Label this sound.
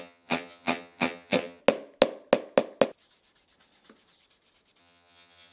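hammer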